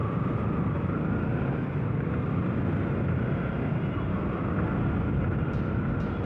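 Motorcycle on the move: engine running steadily under heavy wind rush, with a faint tone that wavers a little in pitch.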